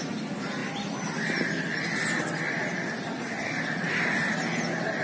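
Outdoor ambience with birds calling: one call repeating about twice a second, with a few short, high chirps over it.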